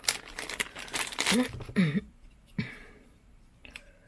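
Thin clear plastic bag crinkling as fingers work it open to take out a small lens cap. There is a flurry of crackles over the first two seconds, then quieter handling and a light click near the end.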